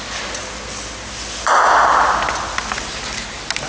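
Bocce balls striking each other: one sharp, ringing clack about one and a half seconds in that fades over about a second, followed by a few light clicks.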